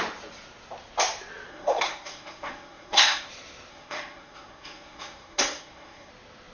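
A series of irregular sharp knocks and clicks, about eight in all, each fading quickly.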